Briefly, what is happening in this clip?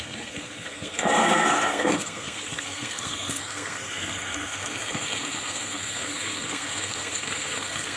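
Chicken masala cooking in a metal kadai on a gas stove, with a steady hiss throughout.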